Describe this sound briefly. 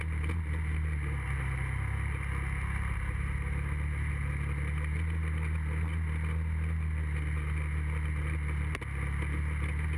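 Kawasaki 450's single-cylinder four-stroke engine running hard across sand, heard from a rear-mounted camera. The pitch steps between gears.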